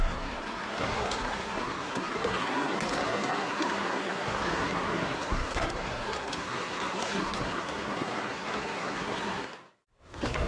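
Gentle, steady wash of calm sea water lapping around a kayak, with a few faint clicks. The sound cuts out completely for a moment near the end.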